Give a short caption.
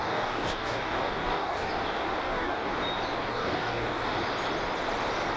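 Steady rush of flowing river water around a wading angler, an even hiss with a low rumble underneath and a couple of faint knocks.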